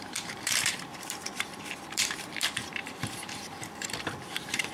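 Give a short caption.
Plastic parts and joints of a VF-1A Valkyrie transformable toy figure clicking and clacking as they are handled and swung into place, with irregular small clicks and a few louder snaps.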